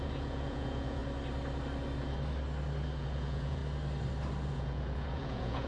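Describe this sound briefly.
Grapple log truck's engine running steadily to drive its hydraulic knuckle-boom loader as the boom sets a log on the bed and folds down to stow, with a few sharp knocks along the way.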